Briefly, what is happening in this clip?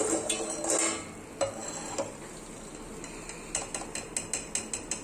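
Perforated steel skimmer knocking against the frying pan and a steel bowl as fried ribbon pakoda strips are lifted out of the oil.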